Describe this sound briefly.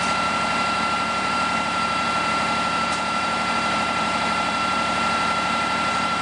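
1989 Unimog FLU419 SEE's diesel engine running steadily with a constant high-pitched whine over it, while the rear backhoe boom is worked on the hydraulics.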